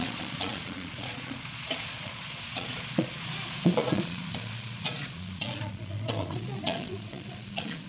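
Raw shrimp sizzling as they stir-fry in hot oil and chili-shallot paste in a wok. A spatula stirs them, scraping and knocking against the wok again and again over a steady hiss of frying.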